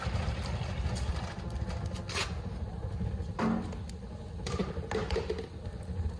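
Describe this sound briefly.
Wood fire burning in a sheet-metal stove: a few sharp, irregular crackles and pops over a low, steady rumble.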